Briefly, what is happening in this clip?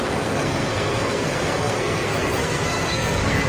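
Steady hum and rushing noise of running solar inverters and their equipment in a closed room, with a faint high-pitched whine that swells briefly a couple of times.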